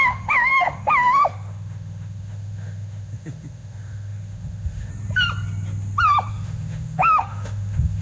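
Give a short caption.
Beagle barking in short, high yelps: four in quick succession.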